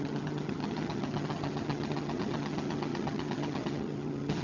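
Engines of riverine patrol boats running at speed, with rapid machine-gun fire of about ten shots a second over them. The firing stops shortly before a single sharp bang near the end, the loudest moment.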